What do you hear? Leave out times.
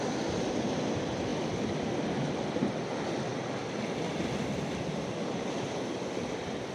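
Steady wash of sea surf, with wind on the microphone.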